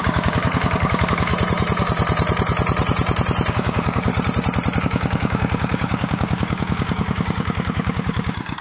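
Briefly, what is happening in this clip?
Single-cylinder diesel engine of a Kubota two-wheel walking tractor running steadily while it pulls a plough through the soil, a rapid, even thumping of firing strokes.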